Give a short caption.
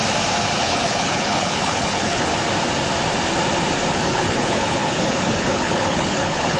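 Berlin U-Bahn train running past on elevated tracks: a steady, unbroken noise of wheels on rails and the moving cars.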